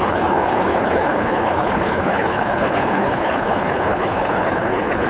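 Freight train of gondola cars rolling away along the track, a steady noise of wheels running on the rails.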